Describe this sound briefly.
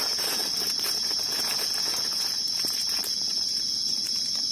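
Steady, high-pitched chorus of night insects trilling without a break.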